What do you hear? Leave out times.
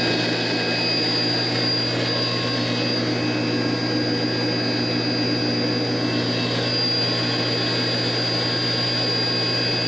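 Daewoo DMV-500 CNC vertical machining center's spindle running on an M03 S8000 command (spindle on, clockwise, at up to 8,000 rpm): a steady mechanical whine.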